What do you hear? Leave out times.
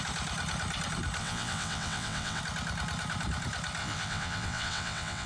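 Two-wheel walk-behind tractor's single-cylinder diesel engine running steadily under load while it pulls a plow through dry soil. A few sharp knocks stand out over the engine.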